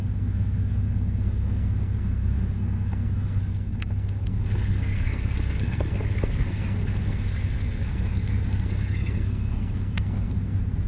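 Boat engine running with a steady low hum. From about five to nine seconds a baitcasting reel is cranked, a light whirring over the engine, with a sharp click just before it starts and another near the end.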